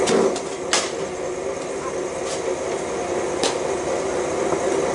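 A few sharp knocks of a cricket ball against bat and net during net practice, spread over a few seconds, over a steady mechanical hum.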